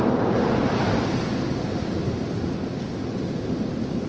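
Thunderstorm: a low rumble of thunder dying away over the first few seconds under steady rain and wind noise.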